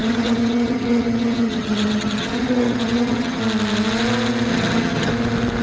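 Mini foam tricopter's electric motors and propellers humming steadily in flight, close to the onboard camera. The pitch wavers and dips a few times about halfway through.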